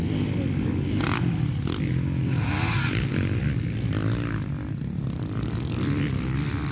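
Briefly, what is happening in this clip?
Several motocross dirt bikes' engines revving and easing off as they ride round the track, their pitch rising and falling, over a heavy steady low rumble.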